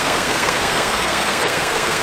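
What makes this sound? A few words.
creek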